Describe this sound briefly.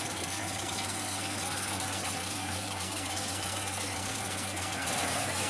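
Drag race cars idling and creeping forward one after another, a steady low engine drone that changes character a few times as one car follows another.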